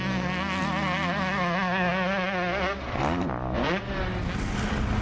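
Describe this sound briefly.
Motocross bike engines revving on a dirt track, several engines overlapping and rising and falling in pitch as the throttle opens and closes.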